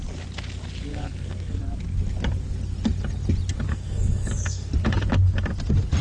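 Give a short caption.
Knocks and thumps of people moving about in a small fishing boat, over a steady low hum.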